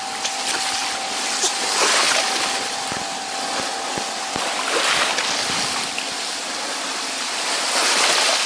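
Sea surf washing onto the shore, its noise swelling and easing every few seconds, with a faint steady tone running under it.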